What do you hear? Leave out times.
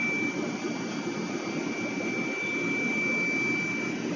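Aquarium equipment running: a steady low hum and rush from the tank's air pump and sponge filter.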